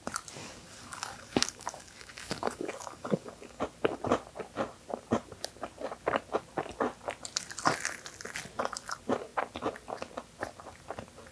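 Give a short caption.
Crunchy bites and chewing of an Oreo whipped-cream crepe rolled into a cone: many irregular crisp crackles with wet, soft chewing between them.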